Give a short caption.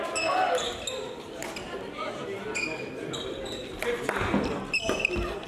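Badminton hall ambience: repeated sharp racket strikes on shuttlecocks and shoe squeaks on the court floor, with voices of players and spectators in the background, all echoing in the large hall.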